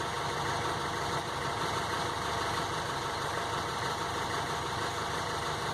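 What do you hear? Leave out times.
Steady mechanical drone like an idling engine, even in level throughout.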